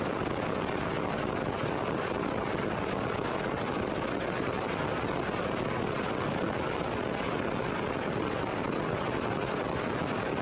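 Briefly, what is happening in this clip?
Heavy rain pouring steadily onto forest foliage: an even, unbroken hiss that never lets up.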